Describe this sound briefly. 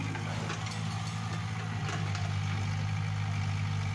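Diesel tractor engine running as the tractor pulls a loaded trolley over mud.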